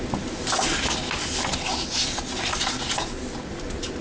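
Sheets of Kaisercraft patterned scrapbook paper being lifted and turned over by hand, rustling and sliding against each other, with several sharp paper snaps and taps.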